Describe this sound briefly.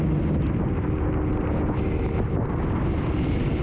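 Heavy wind noise blasting the camera microphone on a superbike riding at highway speed in the rain, with the motorcycle engine's steady note faintly underneath.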